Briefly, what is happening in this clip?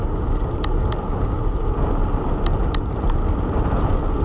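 Wind rushing over a bike-mounted camera's microphone, mixed with the rumble of bicycle tyres on pavement.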